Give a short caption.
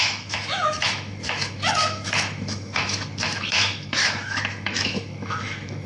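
Kitchen knife slicing cucumber on a cutting board.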